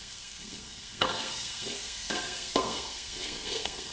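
Vegetables sizzling in a metal wok while a steel spoon stirs and scrapes the pan. Three ringing clanks of spoon on metal come from about a second in.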